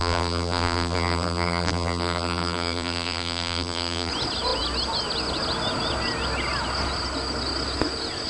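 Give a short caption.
Rural outdoor ambience: a steady high-pitched insect trill.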